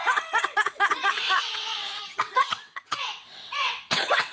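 Kids laughing hard and coughing, in quick repeated bursts.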